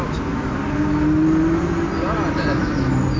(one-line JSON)
{"title": "Scarborough UK - Scarborough Road Races 2017 ...", "date": "2017-06-24 10:15:00", "description": "Cock o' the North Road Races ... Oliver's Mount ... Senior motorcycle practice ...", "latitude": "54.27", "longitude": "-0.40", "altitude": "142", "timezone": "Europe/London"}